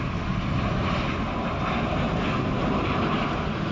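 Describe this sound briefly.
Boeing 737-800 jet airliner's CFM56-7B turbofan engines at takeoff thrust as it lifts off and climbs away. The loud jet noise.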